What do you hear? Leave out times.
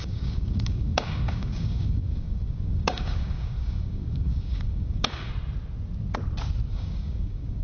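Wind rumbling on the microphone.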